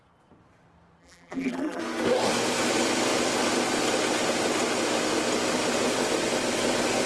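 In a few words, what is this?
belt sander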